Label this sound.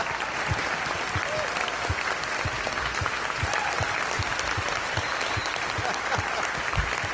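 applause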